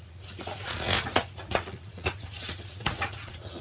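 Pages of a hardback picture book being turned by hand: a soft paper rustle with several sharp clicks and flicks of the page.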